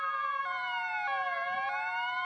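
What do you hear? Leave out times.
Several emergency vehicle sirens from fire engines and an ambulance sounding together as a salute.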